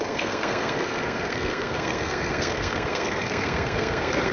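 Steady riding noise from an e-bike under way, with a thin high hum and a few light clicks and rattles around the middle and near the end.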